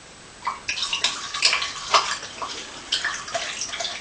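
Rum being poured from a glass bottle, glugging out of the neck and splashing, in short irregular gurgles that begin about a second in.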